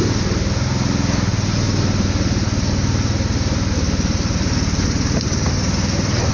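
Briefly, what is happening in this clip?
Longboat's outboard motor running steadily under load, driving the boat along with water rushing past the hull.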